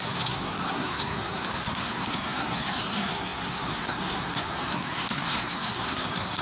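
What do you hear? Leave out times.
Folded paper units of a 3D origami model rustling and clicking as fingers handle them: scattered small crackles and ticks over a steady low hum.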